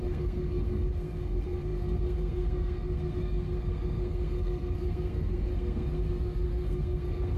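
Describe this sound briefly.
Jet airliner cabin noise while taxiing: the engines and cabin air give a steady low rumble with a constant hum over it, heard from inside the cabin.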